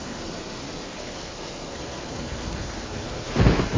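Steady rain, then a sudden loud burst with a deep low end near the end, like a clap of thunder.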